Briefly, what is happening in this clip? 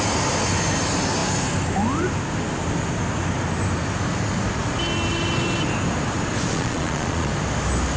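Busy city street traffic: a steady din of engines and tyres.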